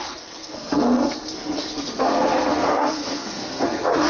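An audience turning the thin pages of their Bibles, a soft, even papery rustle with a few swells.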